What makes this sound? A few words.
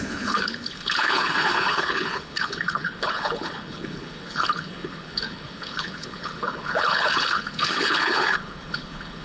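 water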